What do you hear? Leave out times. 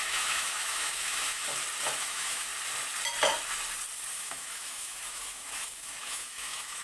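Tomato and onion paste sizzling steadily after being poured into hot oil with browned ginger and garlic in a steel karahi.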